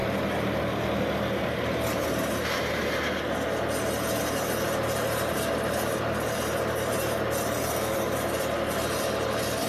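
John Deere 5310 tractor's diesel engine running steadily as the tractor moves slowly with a trolley hitched behind it.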